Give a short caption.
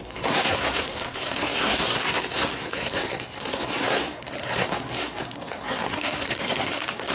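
Clear plastic packaging crinkling and rustling as hands handle and unwrap car seat parts.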